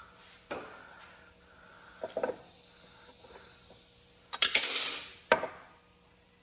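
Small metal mower parts and tools clinking and clattering as they are handled and set down. There are several separate knocks, a longer rattling clatter about two-thirds of the way through, and a sharp clank near the end.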